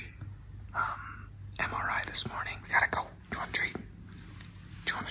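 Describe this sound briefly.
Hushed whispered voices in short breathy phrases, over a faint steady low hum.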